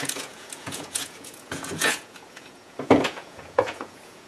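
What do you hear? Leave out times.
Scattered light clicks, taps and rustles as a plastic-cased ABS brake control module is handled and pressed together by hand on a workbench.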